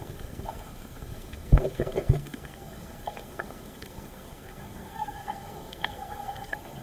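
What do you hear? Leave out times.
Underwater ambience heard by a camera submerged over a coral reef.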